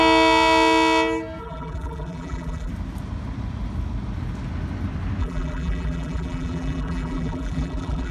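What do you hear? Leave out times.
Diesel locomotive's multi-chime air horn sounds two blasts.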